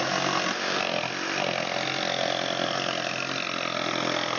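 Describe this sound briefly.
Ryobi battery-powered jigsaw cutting through plywood along a curved line.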